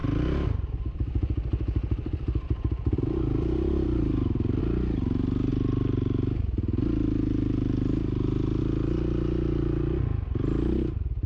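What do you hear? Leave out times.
Honda CRF450R's single-cylinder four-stroke engine revving up and falling back again and again, in short bursts of throttle as the dirt bike is worked over rocks.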